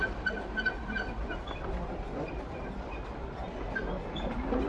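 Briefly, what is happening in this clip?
O&K-built two-foot gauge steam locomotive running along the line, heard from the cab, with a steady rumble and wheels clattering over the rail joints.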